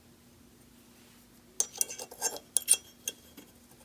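Light metal clicks and clinks, several in quick succession starting a little under halfway in, as a steel breech block is set by hand into the channel of a Phoenix Trinity Honcho pistol slide.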